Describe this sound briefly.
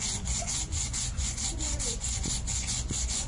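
Stone muller scraping back and forth over a flat stone grinding slab (sil-nora), crushing mustard seeds, in a quick steady rhythm of strokes.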